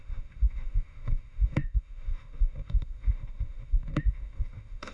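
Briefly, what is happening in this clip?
Irregular low thumps of a body-worn action camera jostling as a dek hockey player moves on plastic sport tiles.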